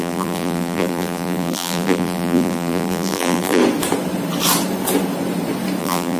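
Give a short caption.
Eating sounds: chewing and mouth clicks as fish is picked apart by hand on its paper wrapping.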